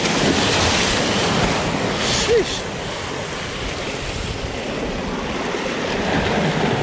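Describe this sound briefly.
Surf washing and breaking over the rocks of a jetty, with wind buffeting the microphone.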